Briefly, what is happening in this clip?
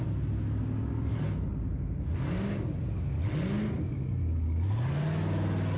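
Pickup truck engines idling, with about five short throttle revs, each a quick rise in pitch.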